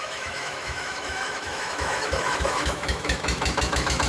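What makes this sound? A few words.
engine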